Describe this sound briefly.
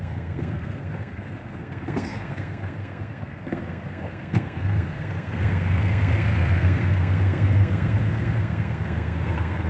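Passenger jeepney on the move, heard from inside the open cabin: the engine runs with a low drone that shifts in pitch as it speeds up and slows, under a constant rush of road noise.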